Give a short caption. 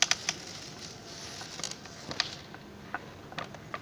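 Metal hand-cranked seviyan press clicking and ticking irregularly as its handle is worked to push dough through the die.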